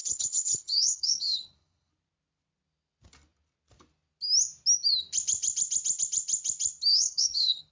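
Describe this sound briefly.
Ruby-cheeked sunbird (kolibri muncang) singing.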